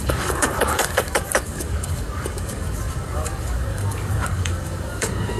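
A quick run of about six sharp clicks about a second in, then scattered fainter clicks: a cat and a baby monkey clambering among the branches of a tree.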